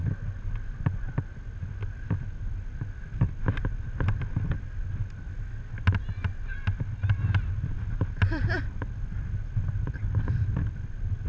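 Wind rumbling on the microphone during an abseil down a tower wall, with irregular clicks and knocks from the rope and gear as the climber steps and bounces down.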